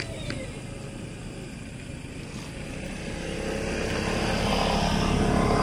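A motor vehicle's engine and road noise growing steadily louder as it approaches, cut off abruptly just after the end, with a loud sudden sound right at the start.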